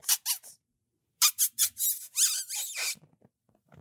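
A run of high-pitched squeaks and chirps: a couple of short ones near the start, then a quick burst of them in the middle. The noise is made to catch a puppy's attention so it perks its ears for a photo.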